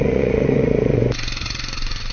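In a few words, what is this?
motorcycle engine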